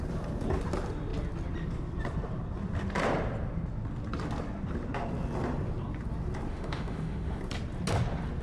Rue Cloutier, Montréal, QC, Canada - Skatepark
Recorded with Clippy EM272 on zoome F2
Québec, Canada, 23 May 2022, 21:44